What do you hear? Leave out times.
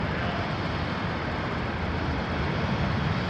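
Engines of earthmoving machines running steadily: a wheeled excavator, a wheel loader and a tractor at work. Three sharp knocks break through.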